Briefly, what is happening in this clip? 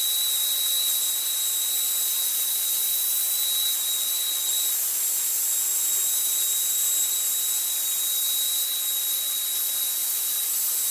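Router cutting a wooden cylinder on a router lathe, with the footage sped up almost tenfold, heard as a steady high hiss with a thin high whine.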